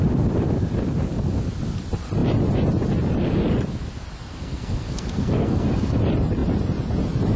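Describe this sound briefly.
Wind buffeting a handheld camcorder's microphone.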